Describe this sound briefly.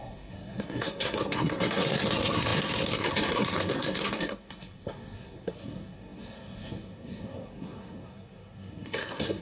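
Sewing machine stitching through layers of blouse fabric in two runs, a rapid even clatter of the needle.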